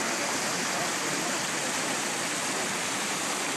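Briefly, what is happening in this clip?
Fast-flowing stream rushing over stones, a steady even rush of water.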